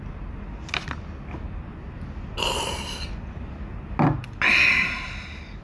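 Eating sounds from a sandwich in a paper wrapper, over a steady background din: a click about half a second in, then two short, loud rustling bursts, around two and a half and four and a half seconds in.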